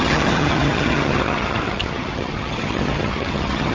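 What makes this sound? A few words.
waves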